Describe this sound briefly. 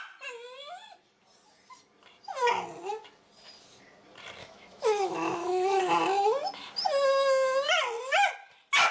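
Ten-month-old dachshund-chihuahua mix puppy barking, annoyed that her food has been left on the counter. Sharp barks come in quick runs of two to four.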